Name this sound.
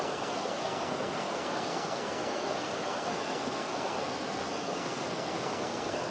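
river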